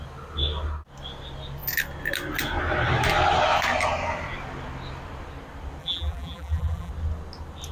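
Hand tools worked on a motorcycle engine under assembly: a quick run of four or five light metallic clicks about two seconds in, then a soft rasping rustle for a second or two, over a low steady hum.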